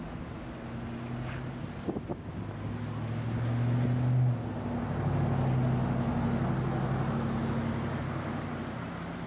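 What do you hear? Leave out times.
Steady rush of the flooded Russian River.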